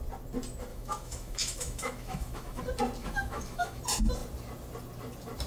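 Old English Sheepdog puppies giving faint, short whimpers and squeaks, with dog panting. A couple of sharp knocks stand out, the loudest about four seconds in.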